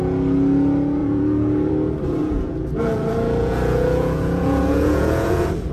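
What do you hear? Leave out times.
Ford Mustang's 5.0 V8 heard from the cabin, accelerating hard with the engine note climbing.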